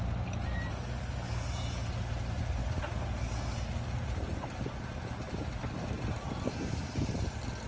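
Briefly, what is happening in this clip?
Diesel engine of a Caterpillar hydraulic excavator running under load while it digs and loads dirt.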